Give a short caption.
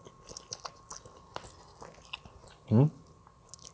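Close-up mouth sounds of a man chewing fried noodles (mie goreng) and yellow rice eaten by hand: small wet clicks and smacks throughout.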